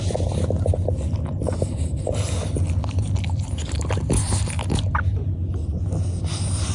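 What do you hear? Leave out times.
Newborn French bulldog puppies suckling at their mother's teats: a run of wet smacking and clicking sounds over a steady low hum.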